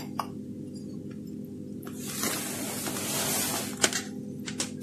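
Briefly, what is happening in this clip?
Aluminium plate handled and set against a lathe's carriage and linear scale.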